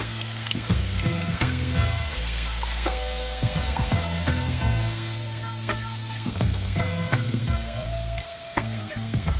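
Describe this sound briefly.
Sliced beef brisket, onion and carrot sizzling as they are stir-fried in a frying pan, with a spatula scraping and tossing them.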